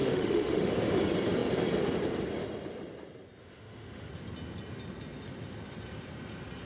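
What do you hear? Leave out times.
Passenger train of LRC coaches passing close by.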